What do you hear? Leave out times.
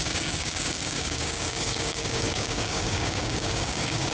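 Beef short ribs frying in a little oil in an enamelled pot.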